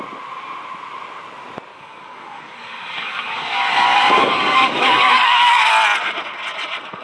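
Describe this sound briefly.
Off-road rally car driven flat out across a dirt field.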